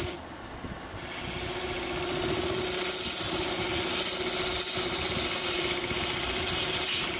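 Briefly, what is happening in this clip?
Wood lathe turning a white pine bowl while a gouge cuts its outside: a steady hissing shear of wood shavings in two long cuts.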